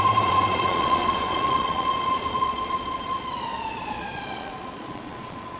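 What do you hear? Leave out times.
A 10-car BART electric train pulling into an underground station and braking to a stop.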